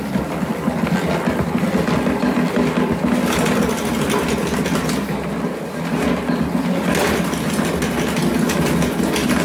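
Crank-handled salad spinner being turned by hand: a steady, rapid rattling whir from the spinning basket and gears, with one sharp knock about seven seconds in.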